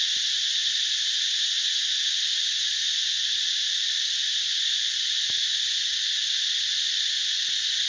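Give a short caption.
Steady, loud chorus of forest insects.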